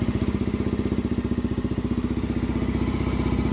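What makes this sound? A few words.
motorcycle engine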